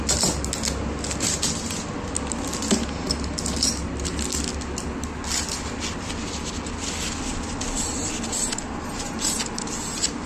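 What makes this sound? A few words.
foil crinkling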